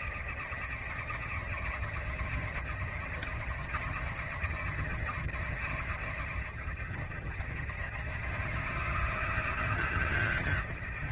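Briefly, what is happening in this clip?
Small two-stroke engine of an F80 kit motorized bicycle running under way, its pitch rising and falling as the throttle is opened and closed.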